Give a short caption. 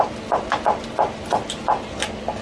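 Wooden spoon stirring a thick sauce in a plastic container, clicking and knocking against the container's sides.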